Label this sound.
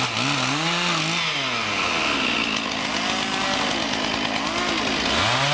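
chainsaw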